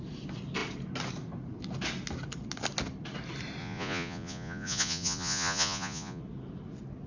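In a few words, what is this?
card pack wrapper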